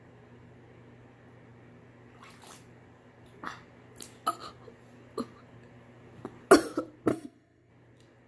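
A person coughing and spluttering water in a string of sharp, irregular coughs after a couple of quiet seconds, the loudest about seven seconds in.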